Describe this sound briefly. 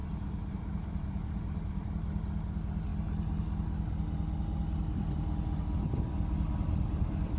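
Ram pickup truck's engine idling steadily.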